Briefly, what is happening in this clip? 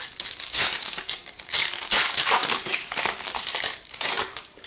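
Foil wrapper of an Upper Deck Series 2 hockey card pack being torn open and crinkled as the cards are pulled out.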